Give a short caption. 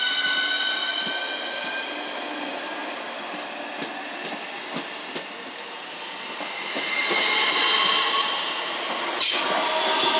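Southeastern electric multiple unit pulling away over the junction.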